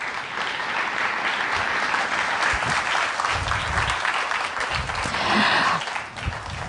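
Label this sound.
applause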